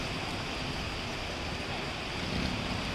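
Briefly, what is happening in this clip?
Rain coming down hard, a steady even hiss.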